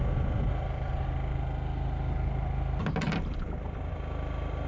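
An engine idles with a steady low hum, and about three seconds in comes a short burst of splashing as a hooked fish thrashes at the surface beside the boat.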